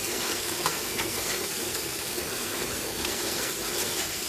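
Spring onions and garlic frying in olive oil in a steel pan: a steady sizzle with a few faint crackles.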